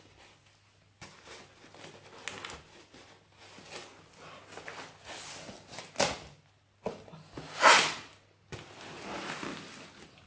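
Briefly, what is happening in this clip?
Cardboard box being handled as a heavy 12 V AGM battery is taken out of it: flaps rustling and scraping, with a series of knocks and thuds.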